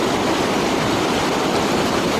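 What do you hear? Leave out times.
Ocean surf breaking on the beach: a steady, even rushing of waves.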